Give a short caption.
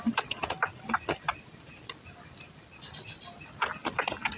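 A white-breasted waterhen caught in a hanging snare thrashing and flapping in dry grass.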